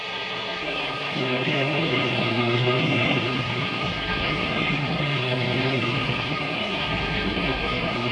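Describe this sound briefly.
Inside the cabin of an Ursus CitySmile 12LFD city bus, its Cummins ISB6.7 diesel engine and Voith automatic gearbox run with a steady low hum and a held tone.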